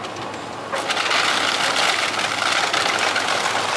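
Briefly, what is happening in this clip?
Excavator demolishing a wood-framed building: a long run of crunching, splintering and falling debris over the steady hum of the machine's engine.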